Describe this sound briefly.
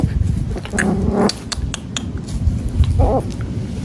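Miniature schnauzers playing.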